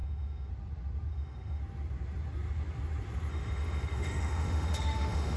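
BNSF freight train's diesel locomotives running past at close range, a deep steady engine drone that grows louder as the units draw level. From about three and a half seconds in, a few sharp clicks and short squeaks come from the wheels on the rails.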